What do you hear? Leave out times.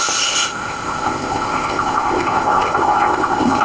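A scuba diver breathing through a regulator, heard underwater: about five breath cycles, each a rush of exhaled bubbles and a short hiss from the regulator.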